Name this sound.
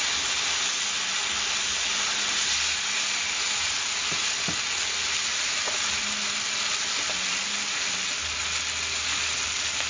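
frying meat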